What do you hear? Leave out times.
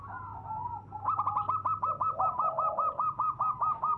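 Zebra doves (perkutut) cooing.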